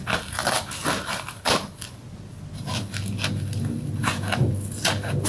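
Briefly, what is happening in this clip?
Scouring-pad layer being plucked off a foam kitchen sponge by hand: irregular scratchy tearing and crackling as the fibres rip away.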